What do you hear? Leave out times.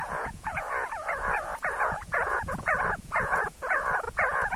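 See-see partridges calling.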